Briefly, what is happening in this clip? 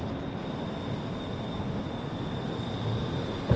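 Low-floor articulated tram running toward and past the listener on curved track, its rumble slowly growing louder.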